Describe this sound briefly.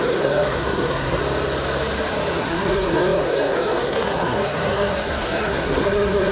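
Olivetti CNC horizontal boring mill running.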